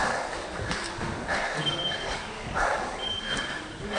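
A stair runner breathing hard from the exertion of the climb, a loud breath about every second and a half, with footsteps on concrete stairs.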